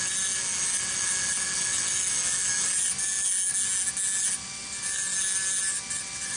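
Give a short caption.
Handheld rotary motor tool with a cutoff disc, running at its lowest speed and grinding into an HO locomotive's truck side frame: a steady whine with rasping cuts that break off briefly again and again as the disc is lifted from the part.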